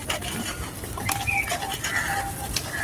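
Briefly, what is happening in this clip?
Dry sand-cement chunks being crushed and crumbled by hand: a steady run of gritty crunches and sharp crackles as the pieces break and the grit pours away. Short animal calls sound several times in the background.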